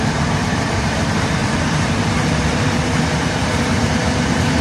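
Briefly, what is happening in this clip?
Neman 5201 city bus heard from inside while under way: steady engine and road noise.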